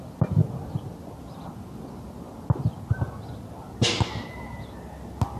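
Four dull thumps close to the microphone at uneven intervals, the first the loudest, with a short rustle about four seconds in.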